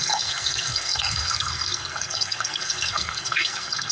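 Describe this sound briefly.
Paneer cubes faintly sizzling and crackling in hot oil in a kadai, with the scrape of a spatula now and then as they are turned.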